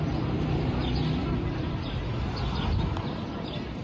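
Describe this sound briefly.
Small birds chirping again and again in short falling chirps, over a low rumble.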